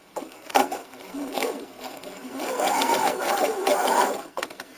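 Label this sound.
sewing machine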